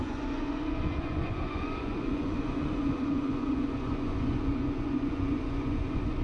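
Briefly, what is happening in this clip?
A motor vehicle engine running steadily with a deep hum.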